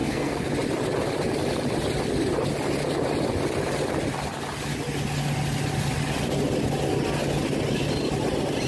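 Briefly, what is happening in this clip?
Boat engine running steadily with a low hum, under a rushing noise of wind and water.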